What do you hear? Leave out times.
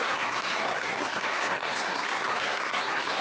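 Audience applause that breaks out suddenly and keeps up at a steady level.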